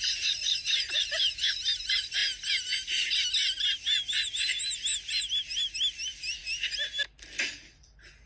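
Rapid high-pitched warbling chirps, about four or five a second, that stop abruptly about seven seconds in, followed by a single click.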